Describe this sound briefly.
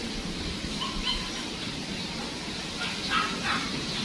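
A dog barking a few short times, over steady background noise.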